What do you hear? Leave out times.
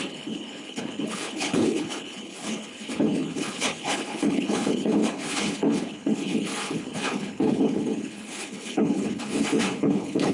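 A cat meowing again and again.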